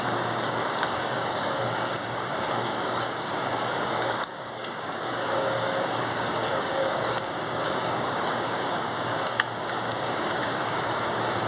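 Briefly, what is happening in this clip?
Steady rain falling on a wet street, an even hiss.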